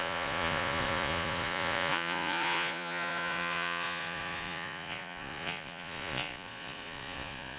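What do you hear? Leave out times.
Small gasoline engines of 1/5-scale RC dragsters running.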